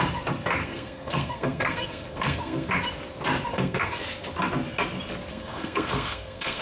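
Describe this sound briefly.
Hydraulic floor jack being pumped by its long handle, its strokes giving a steady run of metallic clicks and clunks as it lifts the truck on its frame.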